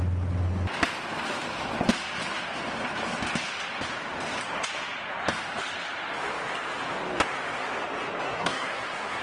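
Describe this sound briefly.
Demolition of corrugated iron sheds.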